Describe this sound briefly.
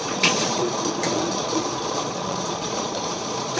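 Hands handling and tearing open a plastic mailer bag: faint rustling, with three short, sharper crackles spread through.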